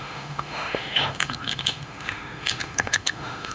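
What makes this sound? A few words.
breath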